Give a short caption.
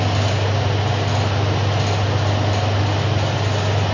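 KONE MiniSpace traction elevator descending at speed, heard from inside the car: a steady low hum over an even rushing noise.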